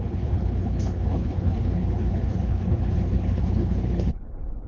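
A steady low hum with rumble, with a faint click or two about a second in. It turns suddenly muffled about four seconds in.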